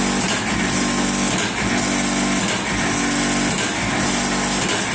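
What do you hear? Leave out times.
Automatic concrete block making machine running.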